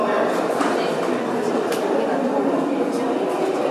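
Indistinct chatter of several people talking at once in a large hard-walled room, with a few faint clicks.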